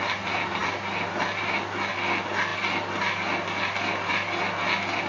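A spoon stirring thick curry-leaf porridge in a granite-coated pot, with faint irregular scrapes and ticks over a steady low hum.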